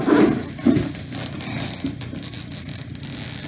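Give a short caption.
A handbag's small keys and hardware being handled.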